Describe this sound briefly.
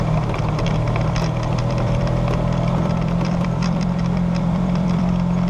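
Side-by-side UTV engine running at a steady cruising speed.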